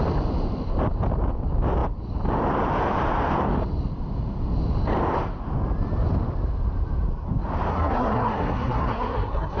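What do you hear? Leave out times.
Airflow from paraglider flight buffeting the camera microphone: a loud, continuous low rumble that swells and drops in irregular gusts.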